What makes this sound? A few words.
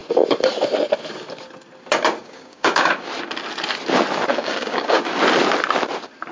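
plastic wrap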